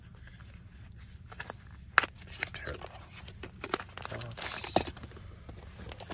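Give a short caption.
A small cardboard accessory box being opened and its contents handled: scattered sharp clicks and knocks.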